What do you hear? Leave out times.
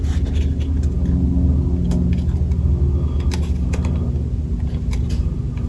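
Cardstock pieces being folded and handled by hand: scattered light ticks and paper rustles, over a steady low hum.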